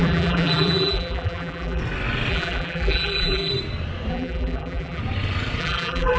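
Road traffic: motor vehicle engines running and passing, then a vehicle horn held from about a second before the end.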